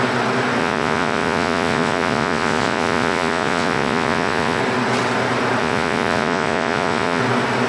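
Steady mechanical hum and hiss, even throughout, with a few constant low tones and a couple of faint ticks near the middle.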